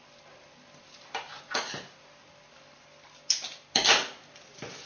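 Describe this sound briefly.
Hands working paper craft pieces and a roll of double-sided tape on a cutting mat: a scattering of short knocks, taps and rustles as the tape roll is picked up and put down and the paper is peeled and pressed.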